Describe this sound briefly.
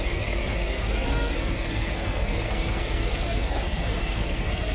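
Railway platform ambience: a steady low rumble with an even hiss over it, no train passing.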